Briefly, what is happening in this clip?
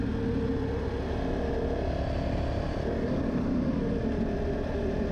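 Yamaha WR450F's single-cylinder four-stroke engine running as the dirt bike is ridden, its pitch rising and falling with the throttle.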